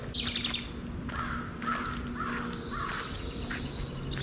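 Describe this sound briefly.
Wild songbirds singing in woodland.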